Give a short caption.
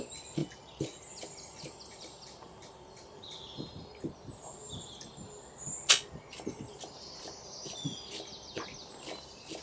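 Kitchen knife chopping fresh parsley on a wooden cutting board: irregular knocks of the blade on the wood, a few much louder than the rest. Birds chirp in the background throughout.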